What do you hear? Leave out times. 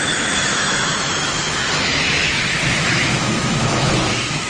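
Jet-powered ice dragster skimming across frozen ice and slowing to a stop behind a braking parachute: a steady, loud rushing engine noise with a thin high whine that falls slowly in pitch.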